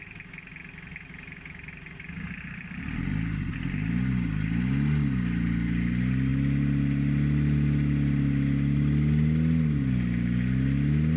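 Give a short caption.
Toyota 2C four-cylinder diesel engine running after its fuel system has been bled.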